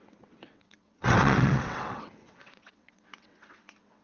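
A man's sigh breathed out close into a microphone, starting about a second in and fading out over about a second, with a few faint mouth clicks around it.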